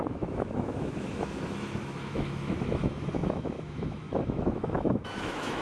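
Diesel double-decker bus engine running as the bus drives off, with gusting wind buffeting the microphone. A little over five seconds in the sound cuts abruptly to a Class 150 Sprinter diesel unit standing at a platform, with a steady high-pitched whine.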